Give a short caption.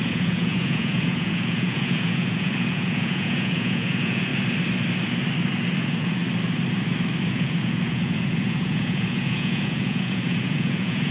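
Steady drone of road traffic, a low rumble with a hiss over it and no distinct events.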